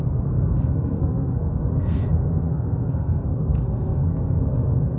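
Steady low road and tyre rumble inside the cab of a Ford Maverick Hybrid pickup at about 45 mph, coasting downhill with the battery charging.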